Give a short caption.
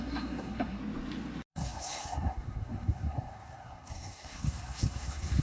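A refrigerator door dispenser running with a steady hum as a dog works it.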